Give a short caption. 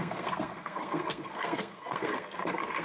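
Electric blender whipping egg whites with oat flakes.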